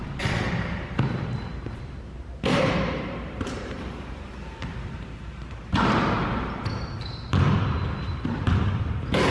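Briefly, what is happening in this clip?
Basketballs bouncing on a hardwood gym floor.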